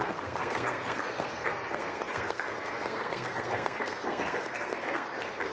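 Audience applauding, a steady round of hand-clapping.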